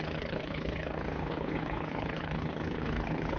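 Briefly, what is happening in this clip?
MBB-Kawasaki BK117-A3 twin-turbine helicopter flying in and passing overhead: a steady rotor beat and turbine sound that grows steadily louder.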